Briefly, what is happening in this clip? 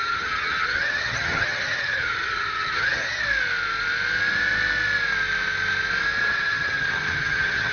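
WLtoys V262 quadcopter's electric motors and propellers whining close to the onboard camera, the pitch wavering up and down with throttle.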